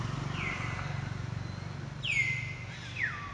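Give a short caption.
A bird calling repeatedly, about ten short notes that each drop steeply in pitch, a few falling further than the rest, over a steady low hum.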